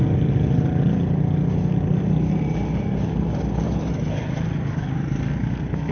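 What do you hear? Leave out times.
Small motorcycle engine running and slowly fading as the bike rides away over the level crossing.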